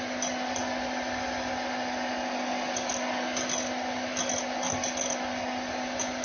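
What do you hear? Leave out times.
Electric hand mixer running steadily at one speed, its beaters whipping a mousse mixture in a glass bowl.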